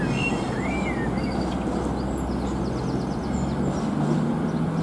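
CrossCountry Class 220 Voyager diesel-electric train pulling away, its underfloor diesel engines giving a steady low drone whose note changes about three and a half seconds in. A few small birds chirp over it.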